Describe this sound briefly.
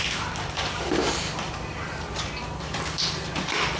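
A few sharp clicks and knocks as a cooking pot and its contents are handled at a stovetop, over a faint steady low hum.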